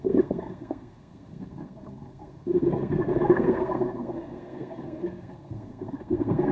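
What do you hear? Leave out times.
Scuba diver's exhaled bubbles rushing from the regulator underwater, coming in breaths.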